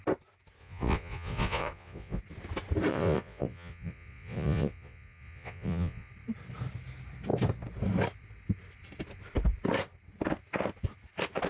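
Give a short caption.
A notched trowel scraping flooring adhesive across an OSB stair tread, with many small clicks and scrapes.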